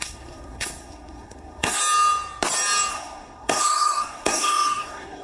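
Five pistol shots at about one a second, starting about one and a half seconds in, each followed by the ringing clang of a hit steel target.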